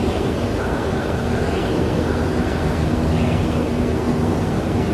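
Outdoor ambience: a steady low rumble with a faint hum, and a few faint, high bird chirps.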